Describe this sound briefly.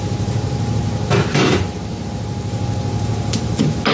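A few sharp knocks and clacks of kitchen utensils on a wok and the worktop.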